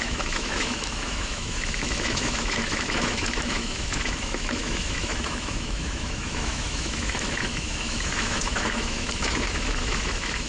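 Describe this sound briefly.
Mountain bike ridden over rough trail: a constant low rumble of wind on the microphone with tyre noise and dense, irregular clattering and rattling from the bike.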